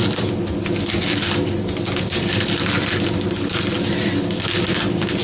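Metal spoon scraping and scooping the seeds and stringy pulp out of a halved raw spaghetti squash: a run of soft, irregular scrapes and taps.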